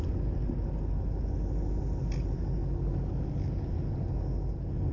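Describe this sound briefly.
Fishing boat's engine running steadily with a low rumble, mixed with wind and water noise around the hull.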